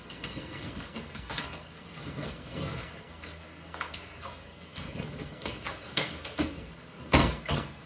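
Plastic stretch wrap and packing tape being cut and peeled off a cardboard shipping box: irregular crinkling, tearing and scraping of plastic and cardboard, with two louder sharp rips close together near the end as a flap is pulled open.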